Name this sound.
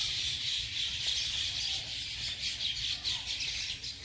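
birds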